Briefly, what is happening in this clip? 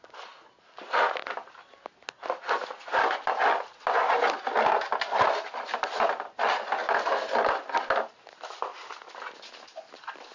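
Springer spaniel puppies playing on a tiled floor with rope and rubber toys.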